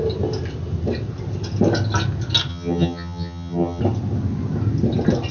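Milk pouring in a thin stream into a metal pan, with faint irregular splashing and pattering as it spreads over the bottom, over a low steady hum.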